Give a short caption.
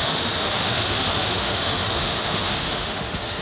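Steady rain falling on a motorhome, heard from inside as an even hiss.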